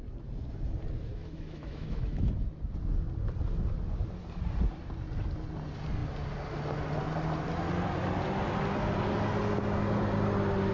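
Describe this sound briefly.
Off-road SUV's diesel engine labouring up a rocky slope, revving up and falling back, with wind on the microphone.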